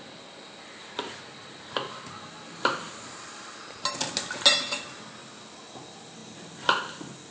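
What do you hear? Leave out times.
Kitchen knife cutting small potatoes on a wooden chopping board.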